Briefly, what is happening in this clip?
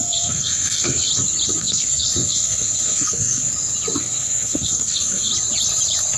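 Outdoor scrubland ambience.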